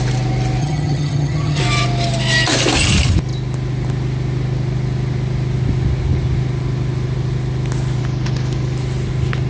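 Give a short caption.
Vehicle engine idling with a steady low hum.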